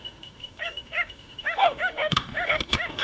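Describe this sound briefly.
Dachshunds barking repeatedly at a wounded wild boar held at bay.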